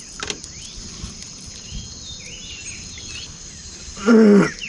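Steady high-pitched buzzing of an insect chorus, with scattered short bird chirps and a few faint clicks. About four seconds in comes a loud, short, held voice-like call.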